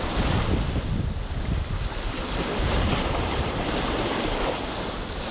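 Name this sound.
wind and waves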